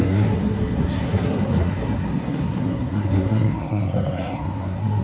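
1992-stock tube train heard from inside the car as it slows into a station: a steady low rumble of wheels and running gear. A thin high squeal comes in about two seconds in, swells, and dies away about three seconds later.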